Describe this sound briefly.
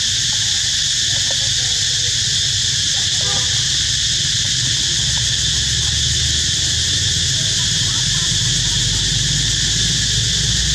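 Dense insect chorus: a loud, steady, high-pitched buzz that never changes.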